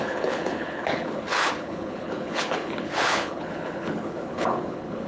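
Hands rolling and pressing a long log of soft, floured knish dough on a stone countertop: three soft swishes of skin on dough and counter about a second and a half apart, with a few light taps between them.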